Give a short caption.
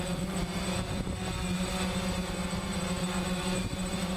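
DJI Phantom quadcopter's motors and propellers buzzing steadily as it flies low, close up from its onboard GoPro, with a thin high-pitched whine above the buzz.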